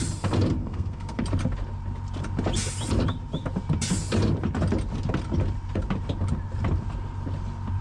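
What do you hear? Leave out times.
Repeated clanks and rattles of a metal sheep-handling crate and its gates as hoggets are run through for scanning, over a steady low hum.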